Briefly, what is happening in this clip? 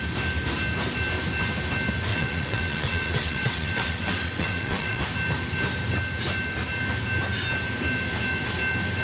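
Freight cars of a BNSF train rolling steadily through a grade crossing, wheels clicking rapidly over the rail joints. Steady high ringing tones run through it, likely the crossing signal's warning bell.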